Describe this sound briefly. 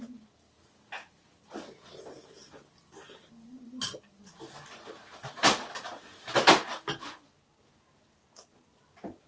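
People eating at a table: wet chewing and slurping mouth sounds mixed with scattered light clicks of metal chopsticks and tongs against plates and the grill pan, with a few louder, noisier bursts.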